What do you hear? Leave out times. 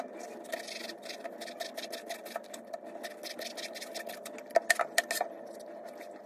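Kitchen knife chopping eggplant on a plastic cutting board, in runs of quick cuts. After a break, more knife strokes on the board over a low hum.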